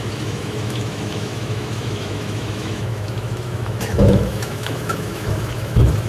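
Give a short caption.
Sliced onions, green chillies and cumin sizzling steadily in hot oil in an aluminium kadai, being sautéed until fragrant.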